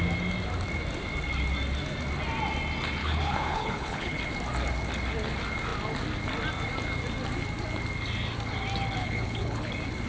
kottbusser damm, schönleinstr. - berlin marathon, nachhut
28.09.2008 11:00
berlin marathon, die letzten läufer, strasse gesperrt, ungewöhnliche abwesenheit von autogeräuschen
berlin marathon, rearguard, almost no car sounds, very unusual for this place